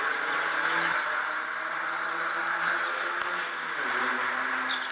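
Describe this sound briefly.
Outdoor ambience with a steady hiss.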